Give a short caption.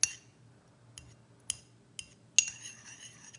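Metal teaspoon clinking and scraping against a ceramic ramekin while stirring apricot jam with hot water.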